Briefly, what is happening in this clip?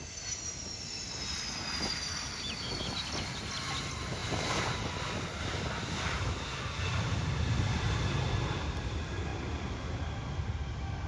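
Fokker 100 jet's Rolls-Royce Tay turbofans during the landing rollout.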